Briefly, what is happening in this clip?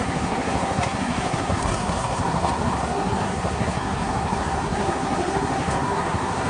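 An engine running steadily, a low even drone with no change in speed, with a few faint clicks over it.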